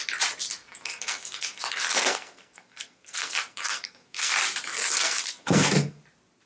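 Single-use wipe packet crinkling and tearing as it is pulled open by hand, in a string of short rustling bursts. A heavier thump about five and a half seconds in.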